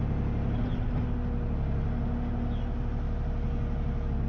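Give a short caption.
Kubota KX040 mini excavator's diesel engine running steadily while the boom and bucket dig.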